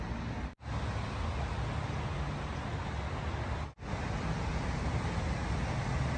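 Steady city street traffic noise, an even hiss with a low engine hum underneath. It cuts out abruptly for a split second twice, about half a second in and again about three and a half seconds in.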